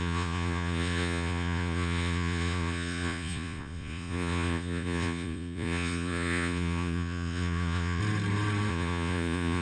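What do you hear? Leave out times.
Polaris RZR S 800 side-by-side's twin-cylinder engine running hard under racing throttle, held at steady high revs.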